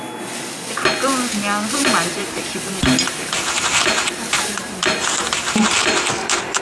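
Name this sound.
gravel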